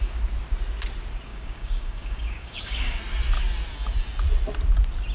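A fishing rod being cast: a sharp click about a second in, then a soft high whir about three seconds in as the line runs off the reel, over a steady low rumble.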